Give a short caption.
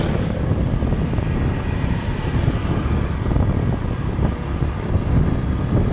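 Riding pillion on a motor scooter: the scooter's small engine running under steady wind and road noise.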